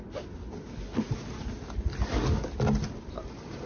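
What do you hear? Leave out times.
Hands rummaging through items in a cardboard box: scattered knocks and thumps.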